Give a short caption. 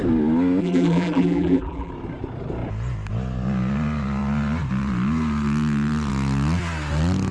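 Dirt bike engine being ridden, its pitch rising and falling over and over as the throttle is opened and closed.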